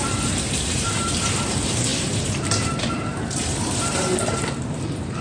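Water pouring from two hand-held plastic watering cans onto potted plants, splashing on leaves and soil, with two short breaks in the flow.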